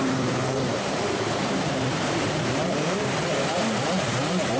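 Stand-up jet ski engines revving up and down again and again, several pitches overlapping, over the steady wash of breaking surf.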